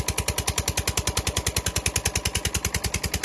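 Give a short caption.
Engine of an irrigation water pump running steadily, with a rapid, even beat that does not change.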